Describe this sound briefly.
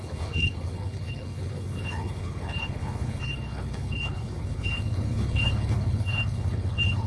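A 5-ton dump truck reversing.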